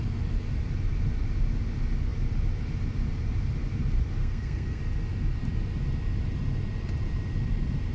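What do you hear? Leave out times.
Car driving slowly on a paved road, heard from inside the cabin: a steady low rumble of engine and tyres, with a thin, steady high tone throughout.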